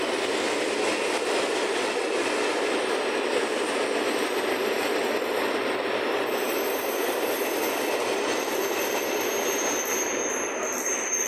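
Grain-loaded hopper wagons of a freight train rolling past: a steady rumble of wheels on rail, with a thin high wheel squeal joining in the last few seconds. Near the end the sound drops as the last wagons go by.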